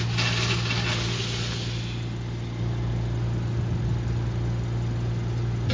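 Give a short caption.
Ice vending machine working through its vend cycle after payment: a steady low machine hum.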